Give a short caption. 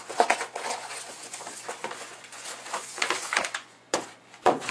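Rustling and crinkling of cardboard and plastic packaging as a motherboard box is opened and its contents handled, with many sharp clicks and taps.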